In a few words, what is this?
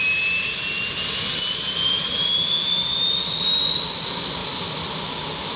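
jet engine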